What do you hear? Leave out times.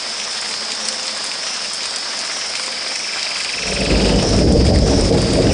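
Rainforest ambience: a steady, high-pitched insect drone over a faint hiss.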